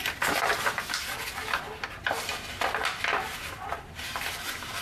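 Tant origami paper crinkling and rustling in short, irregular crackles as pleats of a tessellation are pressed and twisted into place by hand.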